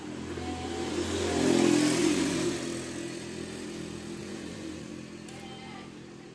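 A passing motor vehicle swells and fades over a few seconds, loudest about one and a half seconds in, over a steady engine hum.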